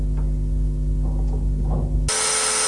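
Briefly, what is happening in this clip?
Narrow-belt power file running with a steady high whine as the rusty, pitted steel blade of a Mosin-Nagant bayonet is ground against the belt to take out the pitting.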